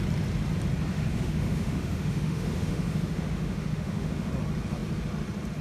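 A steady low engine-like rumble.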